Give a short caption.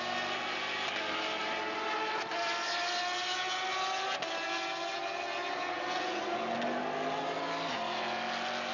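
Race car engines accelerating hard past the track, several at once, each rising in pitch and dropping back over and over through its upshifts.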